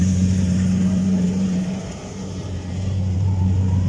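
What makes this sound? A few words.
combine harvester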